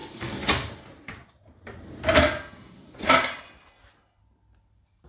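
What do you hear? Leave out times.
Whirlpool dishwasher rack sliding on its rails with loaded dishes aboard.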